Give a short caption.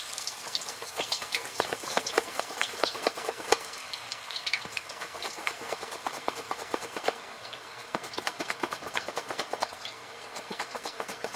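Raw green plantain slices frying in hot oil for banana chips: a steady sizzle dense with irregular sharp crackles and pops as fresh slices drop into the oil.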